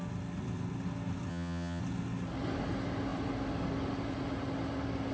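John Deere combine harvester running steadily at harvest. About two and a half seconds in, the sound changes to a fuller steady hum with more hiss.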